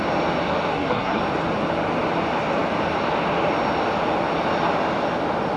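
Jet aircraft engines running with a steady rushing noise and a faint high whine.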